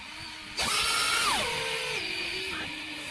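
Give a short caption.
FPV quadcopter's brushless motors and propellers, heard from a camera mounted on the drone: a low, wavering hum at idle.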